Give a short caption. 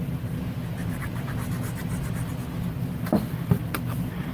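Nozzle of a liquid glue bottle scratching faintly along paper as a line of glue is laid down.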